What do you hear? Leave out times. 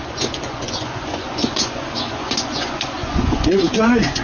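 Mahjong tiles clicking and clacking as players draw, discard and rack them on a mat-covered table: scattered sharp taps, a few louder knocks.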